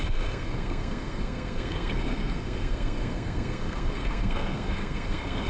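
Water lapping and knocking against a plastic sit-on-top kayak's hull, with two short whirring bursts of about a second each, one at the start and one near the end.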